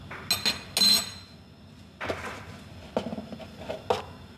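Metal kitchenware clinking and knocking: a few sharp clinks about half a second to a second in, the loudest ringing briefly, then a short rustle and lighter clicks.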